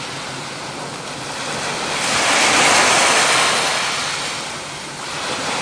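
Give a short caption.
Small waves washing onto a sandy beach.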